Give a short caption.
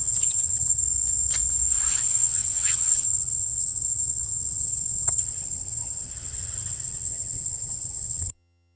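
Outdoor ambience: a steady high-pitched insect drone over a low rumble, with scattered rustles and clicks of dry leaf litter as macaques scuffle on the ground.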